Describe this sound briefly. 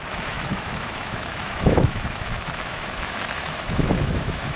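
Steady patter and hiss of rain on an umbrella held over the camera.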